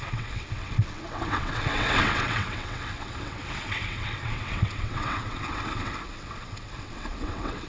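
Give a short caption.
Snowboard sliding over groomed snow.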